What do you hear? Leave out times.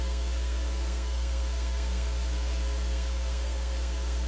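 Steady low electrical hum with a faint hiss, and no handling noise heard.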